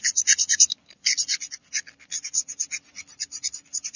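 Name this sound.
scraping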